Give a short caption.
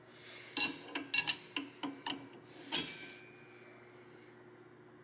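Hand tools and metal parts clinking and rattling against the blade and brake mechanism inside a SawStop table saw, with the saw switched off. There are scattered single clinks.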